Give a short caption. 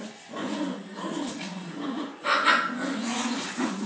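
Scottish Terrier puppies and their mother growling and yipping in play, in many short bursts.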